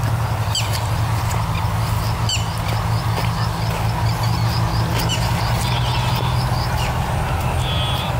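Birds calling in the open fields: sharp single chirps every second or two, a quick run of repeated chirps in the middle and a few short buzzy calls, over a steady low hum.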